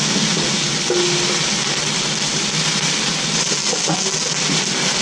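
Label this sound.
sizzling food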